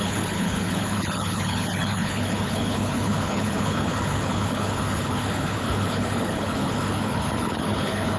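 Hüller Hille nbh 230 R horizontal machining centre running behind its closed enclosure: a steady low hum with an even hiss.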